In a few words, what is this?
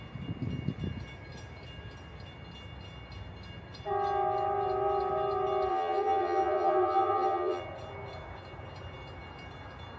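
train horn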